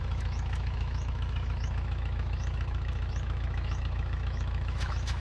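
Cast net being hauled up out of a muddy pond, with water splashing and dripping off the mesh about four and a half seconds in, over a steady low engine-like drone. A faint short high chirp repeats about twice a second.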